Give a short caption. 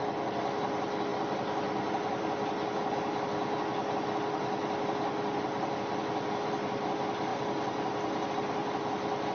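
2007 Mack CV713 winch truck's diesel engine idling steadily, with a constant whine held over the engine note.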